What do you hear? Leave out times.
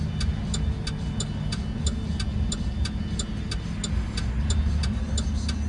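Car's turn signal ticking evenly inside the cabin while the car idles at a red light, over the engine's low rumble.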